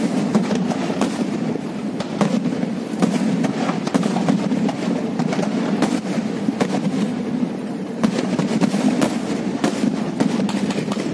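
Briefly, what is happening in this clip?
Fireworks display over the sea: shells bursting in a rapid string of sharp bangs and crackles, many close together, over a steady low background noise.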